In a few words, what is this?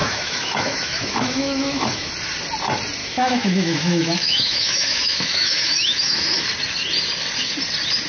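blade chopping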